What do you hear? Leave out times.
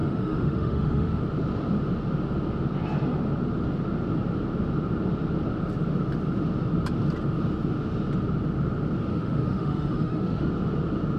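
Drive-through tunnel car wash machinery heard from inside a car: a steady rushing noise with a constant hum.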